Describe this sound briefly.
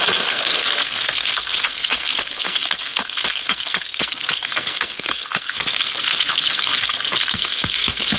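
Creek water running steadily, overlaid by a hoe scraping and patting wet concrete.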